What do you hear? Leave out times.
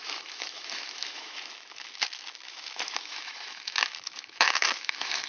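Plastic bubble wrap crinkling and rustling as hands pull at and unwrap it, with sharp crackles throughout.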